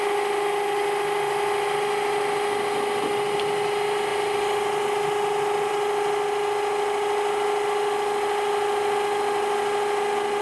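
Mini lathe running while centre-drilling the end of a spinning brass bar: the motor whine rises in pitch as the spindle comes up to speed right at the start, then holds a steady whine.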